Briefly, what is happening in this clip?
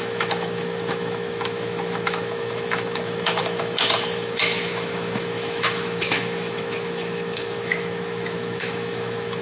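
A hex screwdriver turning screws into a motorcycle clutch pressure plate, with faint, irregular metallic clicks and ticks of the tool and screws and a few short scrapes. A faint steady hum lies underneath.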